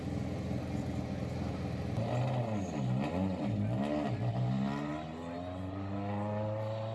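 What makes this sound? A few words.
race car engine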